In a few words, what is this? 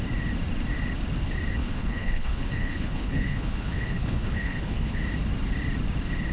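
cricket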